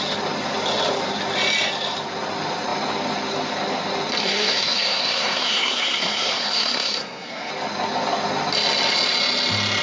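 Drill press spinning an abrasive sanding disc against a steel knife blade: a steady rasping grind whose tone shifts as the blade is pressed and moved along the disc, easing off briefly about seven and a half seconds in.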